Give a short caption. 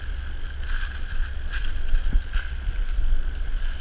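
Wind buffeting the microphone.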